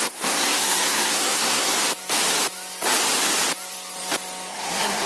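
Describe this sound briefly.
Handheld angle grinder with a cutting disc grinding grooves into hard river stone: a loud, steady grinding hiss that breaks off for a moment several times as the disc is lifted between cuts.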